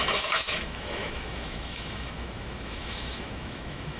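A Flairosol continuous-mist spray bottle misting damp hair with a hiss. The loudest spray comes in the first second, and fainter sprays follow twice.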